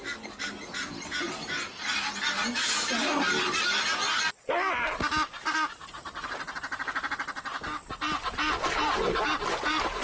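Egyptian geese honking in rapid, harsh, repeated calls, with a short break about halfway through.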